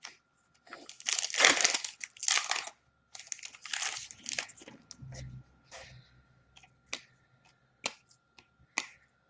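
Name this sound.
card pack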